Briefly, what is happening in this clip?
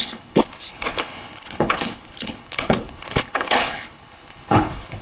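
Adhesive tape being run off a handheld tape dispenser onto the back of a corrugated cardboard heart, with paper and cardboard handling: a scattered series of about a dozen short scratchy strokes.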